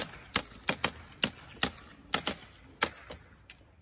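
Pneumatic nailer firing into roofing felt paper on a wooden roof deck: about a dozen sharp shots in quick, uneven succession, two to three a second, each with a short hiss of air.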